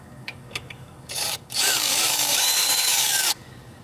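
Power drill with a 5 mm socket spinning a small stud out of a motorcycle footpeg. After a couple of light clicks there is a short burst of the drill, then a steady run of about two seconds with a motor whine that stops suddenly.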